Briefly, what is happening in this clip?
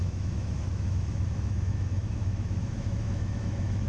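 Norfolk Southern wood chip freight train rolling along the loop: a steady, loud rumble from the train.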